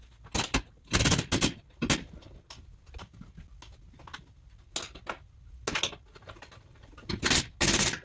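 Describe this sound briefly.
Hand-polishing a bright aluminium door frame with a rag: scattered clicks and taps.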